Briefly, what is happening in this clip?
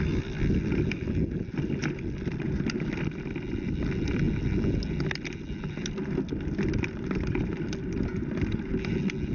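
Mountain bike descending a rough dirt trail: a steady low rumble of tyres and wind on the microphone, with frequent clicks and knocks as the bike rattles over roots and stones.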